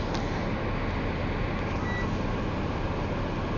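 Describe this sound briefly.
Double-decker bus's engine and gearbox running on the move, heard from on board: a steady drone with road noise.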